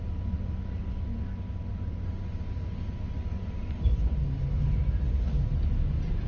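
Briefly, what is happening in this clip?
Daewoo NEW BS090 city bus's GL08P CNG engine, heard from inside the cabin, idling with the bus at a standstill.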